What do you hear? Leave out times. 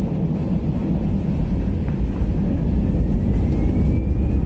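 Airbus A320's turbofan engines, heard from a cabin seat over the wing, spooling up to takeoff thrust.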